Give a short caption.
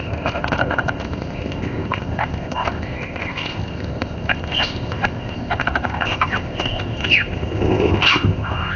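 A flock of rose-ringed parakeets feeding on scattered grain: a busy patter of beak clicks and pecks.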